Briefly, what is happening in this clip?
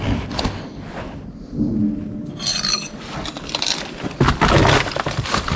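Footsteps over rubble and broken debris.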